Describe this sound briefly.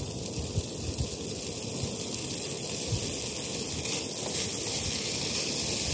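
Gas camping stove burner running steadily under a pot.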